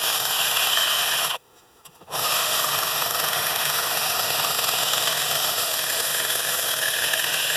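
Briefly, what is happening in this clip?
Scroll saw running with a number 5 blade, cutting through the curved cherry wall of a bowl.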